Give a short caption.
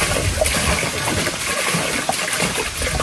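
Liquid pouring steadily from a large plastic jug into the tank of a backpack sprayer, trickling and splashing.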